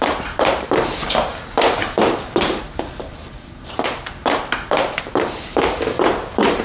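High-heeled shoes clicking on a hard floor: a woman walking at a steady pace of about two or three steps a second, stopping about halfway through, then walking on.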